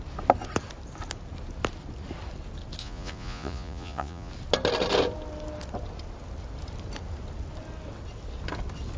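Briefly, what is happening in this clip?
Knife cutting raw potatoes on a wooden board: irregular sharp knocks as the blade hits the wood, over a steady low background rumble.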